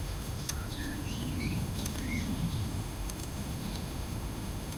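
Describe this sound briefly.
Wild small birds chirping and calling in scattered short phrases over a faint low background rumble.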